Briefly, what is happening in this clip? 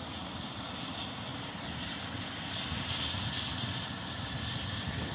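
Light helicopter running on the ground with its rotor turning.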